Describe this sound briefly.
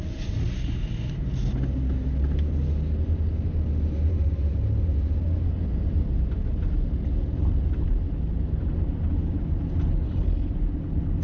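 Steady low rumble of a car driving on the road.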